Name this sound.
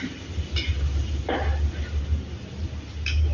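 wok spatula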